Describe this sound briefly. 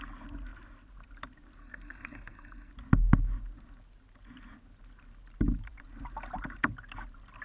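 Kayak paddle strokes in calm river water.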